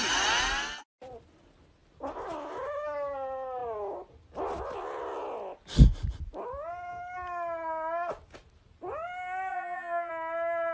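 A kitten yowling three times, each call long and drawn out, while it clutches a plush toy that a hand reaches for. A sharp thump comes just after the second call's start.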